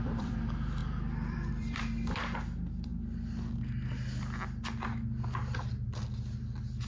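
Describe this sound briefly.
Pages of a large art book turned and pressed flat by hand: paper rustling, sliding and flapping now and then, with a few sharper taps, over a steady low hum.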